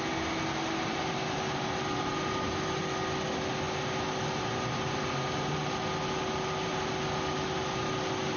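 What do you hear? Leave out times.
You Ji YV-1200ATC CNC vertical boring mill running under power.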